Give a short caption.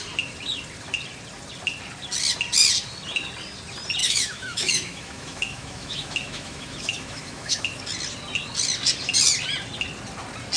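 Birds calling.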